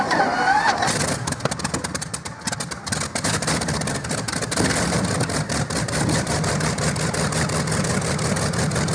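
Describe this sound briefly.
Radial engine of a pulling tractor being started.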